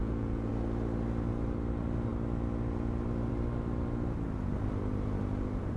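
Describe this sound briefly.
Motorcycle engine running at a steady pitch under way.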